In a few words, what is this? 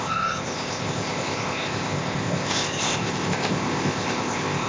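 monkey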